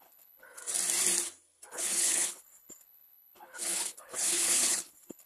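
Industrial sewing machine stitching in four short runs, each under a second, starting and stopping sharply, as the collar is sewn a little at a time.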